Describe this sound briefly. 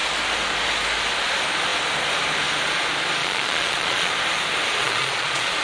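A small portable generator running steadily with a loud, even engine noise.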